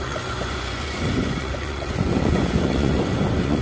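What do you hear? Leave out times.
A vehicle on the move, its engine and road noise a steady low rumble, with wind buffeting the microphone.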